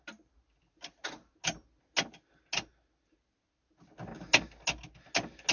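Sharp clicks and knocks as the ignition key of a Ford 6610 diesel tractor is tried again and again, with no cranking from the starter: the tractor is electrically dead, its starter solenoid connection burnt out. There is a short pause near the middle, then a quicker run of clicks.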